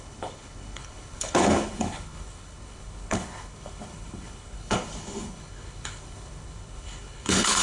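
Plastic toy trucks being knocked and set down on a table: scattered sharp clacks, the loudest two about a second in and near the end.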